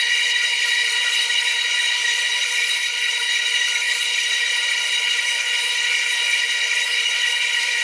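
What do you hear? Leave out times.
Bandsaw running with a steady high whine as its blade cuts curves through thick wooden letter blanks.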